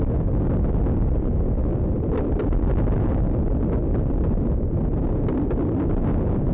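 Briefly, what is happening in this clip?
Wind buffeting the microphone at the open window of a moving passenger train, with the train's running noise underneath. The noise is loud and steady, with no clear beat.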